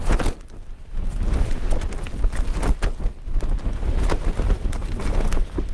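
Strong wind gusting against a small tent: the fabric walls flap and snap in quick, irregular cracks over a deep, steady buffeting rumble.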